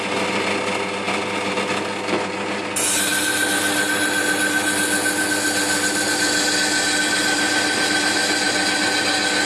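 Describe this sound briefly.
A Wüsthof chef knife's steel bolster being ground down on a water-fed horizontal grinding wheel, with a steady scraping hiss of steel on wet abrasive.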